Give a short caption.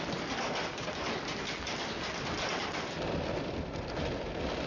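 Large hailstones pelting gravel and grass: a dense, steady hiss thick with sharp clicks and ticks of stones hitting the ground.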